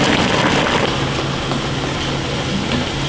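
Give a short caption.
Pot of skewered fish cakes (oden) simmering on a burner.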